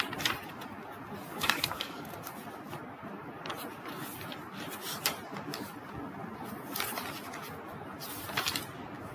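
Steady room background noise with a handful of short, separate clicks or rustles spread through it.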